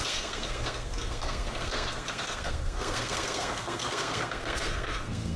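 Loaded scissor-lift table cart being pushed across a concrete shop floor, its casters and frame rattling and clattering irregularly over a low steady hum.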